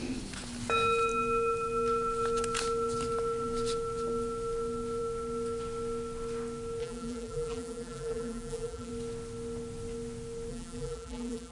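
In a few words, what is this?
singing bowl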